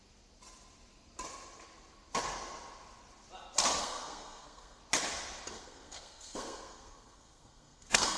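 Badminton rally: a shuttlecock is struck back and forth by rackets about seven times, roughly once a second, each sharp pinging crack echoing in a large hall. The loudest hit, near the end, is an overhead shot close by.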